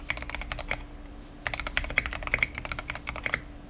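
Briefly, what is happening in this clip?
Modded Fantech MAXFIT61 mechanical keyboard with lubed Outemu Red linear switches, dampened with foam, tape and o-rings, being typed on fast.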